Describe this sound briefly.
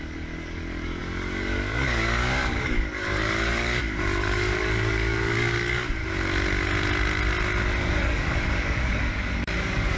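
Suzuki DR-Z400's single-cylinder four-stroke engine running under way, revving up and dropping back several times as the bike accelerates and shifts. Wind rushes over the helmet-mounted camera throughout.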